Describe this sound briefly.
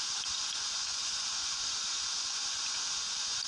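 Waterfall pouring steadily into a stream, a constant rushing wash of water with little sharp splashes now and then.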